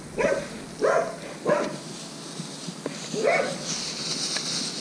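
Belgian Malinois giving four short barks over about three seconds, close to the microphone. A steady hiss comes in near the end.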